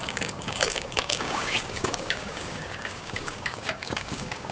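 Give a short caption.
Goats eating feed from small bowls.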